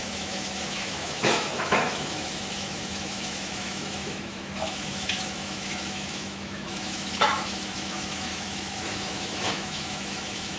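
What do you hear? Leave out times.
Washing up at a kitchen sink.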